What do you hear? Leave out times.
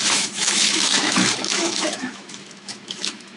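Paper headrest cover and hair rustling and crinkling as a chiropractor's hands handle a patient's head and neck.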